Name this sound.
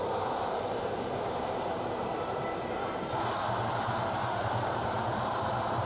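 crowd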